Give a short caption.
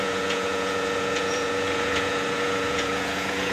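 Portable bucket milking machine's vacuum pump running steadily during milking.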